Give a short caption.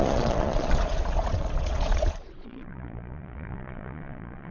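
Ocean surf rushing and splashing around a camera held at the water's surface.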